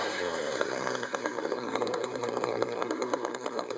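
Jonsered 2091 93 cc two-stroke chainsaw running in a chainsaw mini mill. Its engine pitch dips and rises at the start, then settles into a rougher, rapidly pulsing running.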